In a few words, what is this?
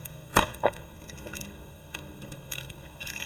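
clicks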